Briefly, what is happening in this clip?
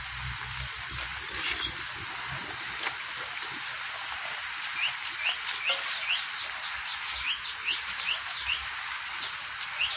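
Freshly added, pale raw potato slices deep-frying in hot oil in a wok.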